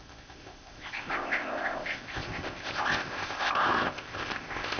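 A pet dog panting and whining softly, with a wavering whine about a second in and short breathy puffs around three and four seconds in.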